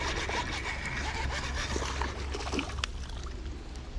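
Baitcasting reel being cranked fast to reel in a hooked bass: a dense, rapid whirring and clicking that thins out after about three seconds, with water splashing as the fish is drawn to the bank.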